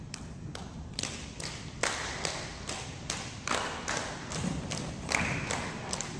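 Tinikling poles being knocked on the floor boards and against each other in a steady rhythm, about two to three sharp knocks a second, ringing in a gymnasium.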